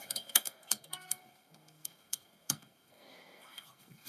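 Plastic clothes hangers clicking and clattering as garments on a rail are handled, with a few sharp separate clicks in the first three seconds.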